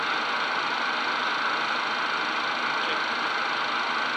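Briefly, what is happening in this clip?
Steady cockpit noise of a Cessna Citation business jet in descent: an even rush of airflow and turbofan engine noise heard from inside the cockpit.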